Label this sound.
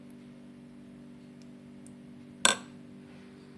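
spoon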